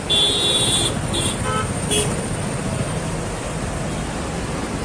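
Vehicle horn honking over a steady rumble of road traffic: one long toot of just under a second, then three short toots over the next second or so.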